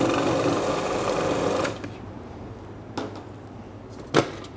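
Robot Coupe food processor running, blending a chicken mousse as double cream is added, then switched off about two seconds in. A few sharp clicks follow as its lid is handled, the loudest near the end.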